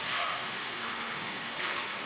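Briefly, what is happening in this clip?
Electric arc welding: the arc's steady hiss.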